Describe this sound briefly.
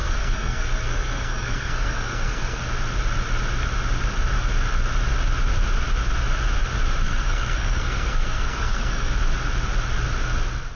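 Outdoor ambience: a steady low rumble of wind on the microphone under a faint hiss, with a couple of faint ticks.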